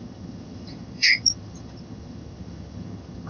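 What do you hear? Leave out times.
Toenail nippers snipping through a toenail thickened by psoriasis and fungus. About six sharp cracks come at uneven intervals.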